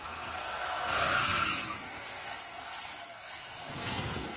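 Amtrak passenger train, an electric locomotive hauling coaches, passing at speed: a loud rush of wind and steel wheels on the rails, loudest about a second in as the front goes by, with a rumble swelling again near the end as further trucks pass.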